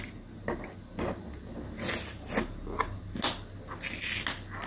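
Hands handling a wool-thread rakhi strung with plastic pearl beads, making scattered short rustles and scrapes of yarn and fingers against the surface, the loudest about three and a half seconds in, over a low steady hum.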